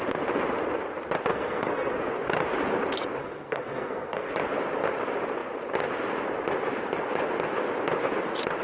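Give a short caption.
Professional fireworks display: a continuous dense crackling and popping of many small bursts.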